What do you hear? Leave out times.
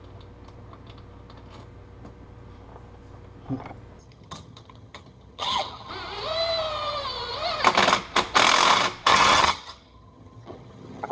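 Ratchet wrench tightening a turbo V-band clamp, in three long bursts of rapid clicking after a quiet start, with a short wavering whine just before the first burst.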